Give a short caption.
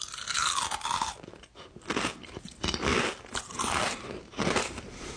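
Doritos 3D Crunch corn snack being bitten and chewed close to the microphone: crisp, crackling crunches.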